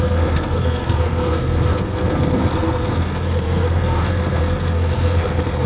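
90 hp skid steer's diesel engine running steadily while hauling a full scraper pan of dirt, with a steady whine above the engine note.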